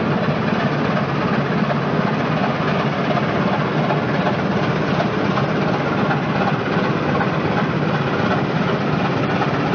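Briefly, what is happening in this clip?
Inland cargo barge's diesel engine droning steadily as the vessel passes on the river.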